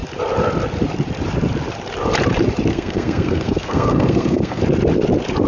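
Wind buffeting the microphone while cycling, a rough rumble that grows louder about one and a half seconds in, with one sharp click midway.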